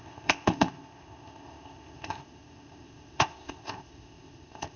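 Push-button test switches on a B&K Dyna-Jet 707 tube tester clicking as they are pressed and released during a tube test: a quick run of three sharp clicks about half a second in, then single clicks every second or so, over a low steady hum.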